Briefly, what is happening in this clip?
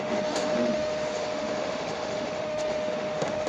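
Claw machine running.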